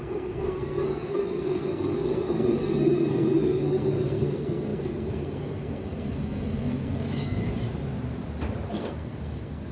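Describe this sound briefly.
A C2-class Alstom Citadis tram approaching along the street and slowing to a stop at the platform.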